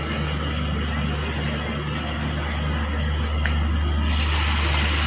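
Intercity passenger train coaches rolling slowly past close by: a steady low rumble of the train on the track, with a low pulse about twice a second.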